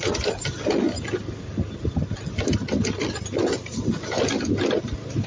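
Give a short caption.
Car driving over a rough, unpaved dirt road: a steady engine hum under irregular knocks and rattles as the car jolts over the bumps.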